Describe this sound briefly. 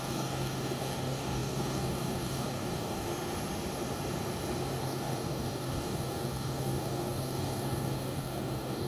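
Jet aircraft engines running steadily on the ground, a continuous drone with a low hum and higher steady tones and no rise or fall in pitch.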